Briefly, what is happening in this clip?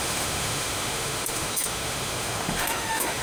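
Scattered light ticks and taps from hands working on a ceramic plate, laying chilli strips over moulded fried rice, over a steady background hiss.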